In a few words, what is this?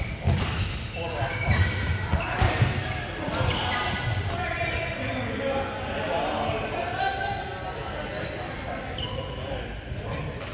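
badminton racket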